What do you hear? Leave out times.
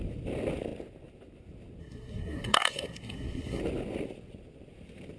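Skis sliding over snow with wind rumbling on the microphone, the rushing noise swelling and easing several times.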